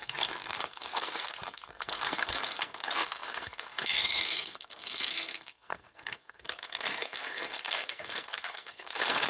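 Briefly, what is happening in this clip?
Plastic candy bag crinkling as it is handled and opened, with hard-shelled M&M candies pouring and clicking onto a plate.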